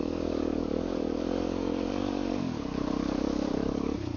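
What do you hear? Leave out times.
Enduro dirt bike engine running under changing throttle, its pitch rising and falling again and again as the bike is ridden.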